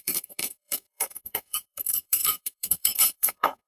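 Wooden spoon tapping and scraping against a small glass bowl, knocking salt out of it: a quick run of light ticks, about six a second, that stops shortly before the end.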